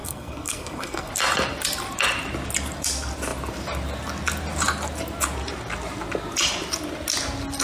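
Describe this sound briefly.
Close-up mouth sounds of a person gnawing and chewing braised pork off the bone: irregular wet smacks, bites and clicks.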